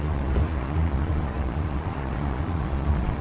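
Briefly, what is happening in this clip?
Steady low outdoor rumble of city background noise.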